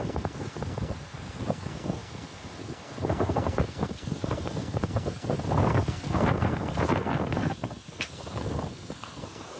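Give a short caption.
Typhoon-force wind gusting hard, buffeting the phone's microphone.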